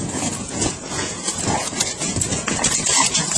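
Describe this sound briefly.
An Irish Red and White Setter scrambling and romping through snow: her paws scuff and thud in quick, irregular steps throughout.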